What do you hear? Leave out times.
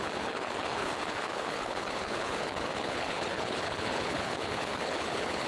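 Steady rain falling on a tarp overhead and dripping from its edge.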